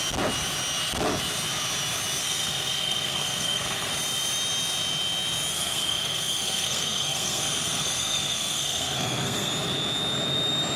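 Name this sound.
jet engine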